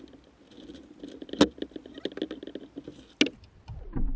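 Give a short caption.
A landing net and a caught smallmouth bass being handled in a kayak: rustling and scraping of the net and tackle, broken by a handful of sharp clicks and knocks.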